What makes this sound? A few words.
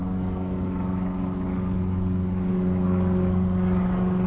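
engine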